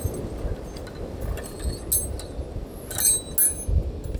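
Light clinks, about four of them, each with a brief high ringing, in the second half, over a low rumble.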